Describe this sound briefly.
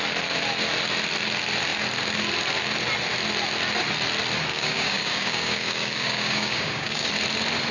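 Several riding lawn mower engines running at once, with sharp knocks now and then as the mowers crash into each other.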